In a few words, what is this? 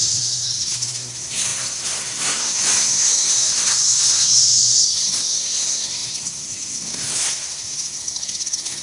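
insect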